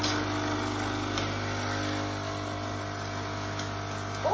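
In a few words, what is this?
coffee machine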